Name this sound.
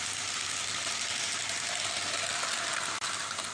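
steam hiss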